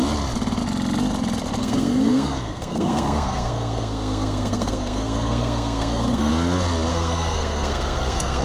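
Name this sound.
motorcycle engine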